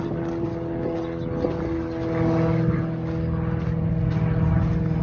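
A propeller plane's engine running steadily overhead, with a fixed, even pitch that swells from about one and a half seconds in and cuts off abruptly near the end.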